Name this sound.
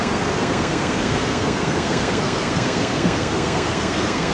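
noise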